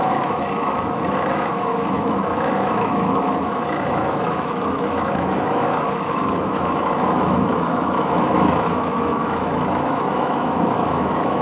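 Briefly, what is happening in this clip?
Oreck Orbiter orbital floor machine running steadily, its bonnet pad scrubbing carpet.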